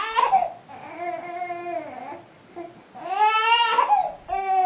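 A young baby fussing: about four high-pitched, whiny cries, the second one drawn out, with short breaths in between.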